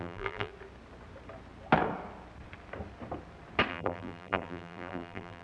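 Two sharp, echoing bangs about two seconds apart, the first about one and a half seconds in, amid lighter clicks and knocks.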